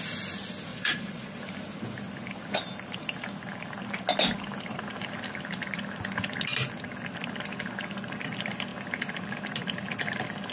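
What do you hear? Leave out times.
A silicone spatula stirring and knocking against metal cooking pots.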